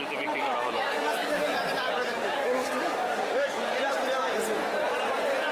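Crowd of people talking loudly over one another: the continuous chatter of a busy, packed fish market.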